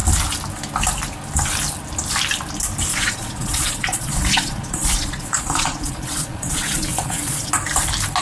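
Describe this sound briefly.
Hands squishing and turning raw pork rib pieces coated in an oily soy marinade in a stainless steel bowl: irregular wet squelches with light clicks of meat against the bowl.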